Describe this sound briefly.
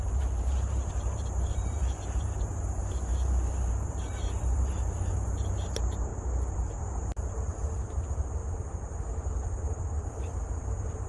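Steady high-pitched chorus of tropical forest insects, one continuous shrill drone with no breaks, over a low rumble.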